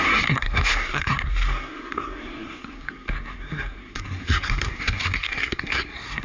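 Dirt bike engine revving up and down, then a crash: a run of knocks and thumps with buffeting on a helmet-mounted microphone as bike and rider go down in sand. The engine keeps running with a steadier note while the bike lies on its side, with more knocks after it.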